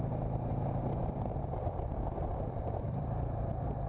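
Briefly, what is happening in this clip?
Motorcycle engine heard from the rider's seat while climbing a winding mountain road, running steadily with its pitch rising repeatedly as it accelerates and falling back between bends.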